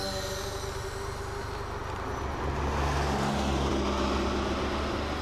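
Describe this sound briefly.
Road traffic going past.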